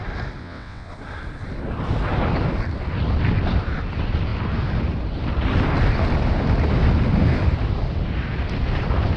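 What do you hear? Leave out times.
Wind rushing over the camera microphone mixed with a snowboard sliding and carving through powder snow on a fast descent, the rush rising and falling.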